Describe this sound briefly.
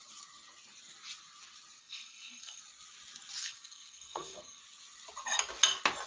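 Steel pot of chicken broth boiling on a gas stove with a steady hiss, and a few light clicks of a spoon against the pot as the foam is skimmed off.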